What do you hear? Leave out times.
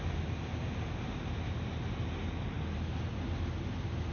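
Ferry under way at speed: the steady low drone of its engines mixed with the rush of the churning wake and wind across the open stern deck.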